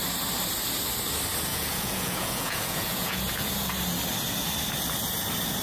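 Steady hiss of steam escaping from a small wood-fired fire-tube steam boiler under pressure, with a few faint ticks about three seconds in.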